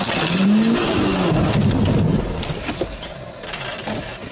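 Vehicle noise picked up by a car's dashcam: a loud rushing of engine and road noise with a brief rising engine tone about half a second in. About two and a half seconds in it drops to a quieter rumble with a few knocks.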